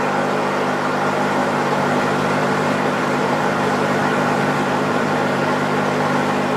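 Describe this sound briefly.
Steady mechanical hum of aquarium equipment running: several low tones under an even hiss.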